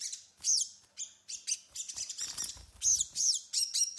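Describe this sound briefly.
Caged sunbird (sogon) singing in quick, high-pitched chirping and twittering phrases, bout after bout with short pauses between.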